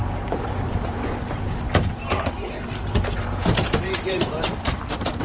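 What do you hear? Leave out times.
Outboard engine running steadily at low trolling speed. Over it, a freshly gaffed yellowfin tuna thrashes on the fibreglass deck: scattered knocks.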